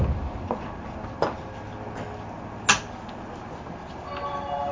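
Cabin of a JR 205 series electric train standing at a station: quiet, with a few scattered clicks and one sharp click about three seconds in. Near the end a chiming tune starts up.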